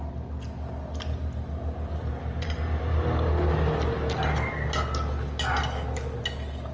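Close-up chewing and mouth sounds of eating pasta, then a metal spoon clicking and scraping against a ceramic plate a few times in the second half.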